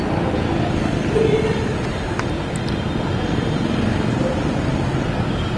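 Steady low background rumble with a few faint, brief high notes and a couple of soft clicks.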